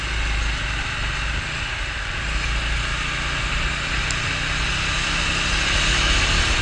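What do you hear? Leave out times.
Bajaj Dominar 250's single-cylinder engine running at road speed, its revs climbing as the bike picks up speed, under a heavy low rumble of wind on the microphone.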